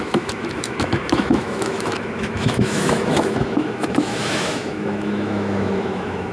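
Hands handling a shrink-wrapped cardboard trading-card box: scattered light taps and knocks, with the plastic wrap rustling against the fingers from about two and a half to four and a half seconds in.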